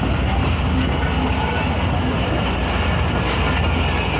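Pakistan Railways passenger coaches rolling past at close range as the Karakoram Express pulls out of the station: a steady low rumble of wheels running on the rails.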